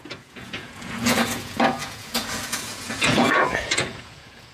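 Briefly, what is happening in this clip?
Steel Mud Mixer concrete mixer being tipped from its side up onto its wheels: a series of irregular metal clanks, knocks and rattles from its frame and hopper.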